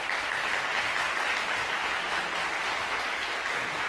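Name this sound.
applause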